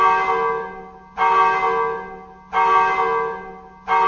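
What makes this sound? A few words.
church bell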